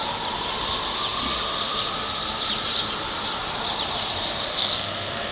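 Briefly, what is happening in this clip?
A siren wailing.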